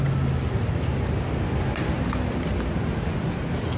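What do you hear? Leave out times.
Steady rumble of road traffic with a low engine hum, broken by a few sharp clicks.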